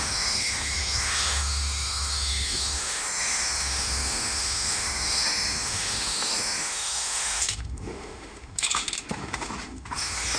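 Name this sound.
spray can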